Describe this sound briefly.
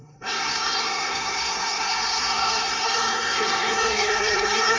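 Diesel locomotive horn sounding a danger whistle.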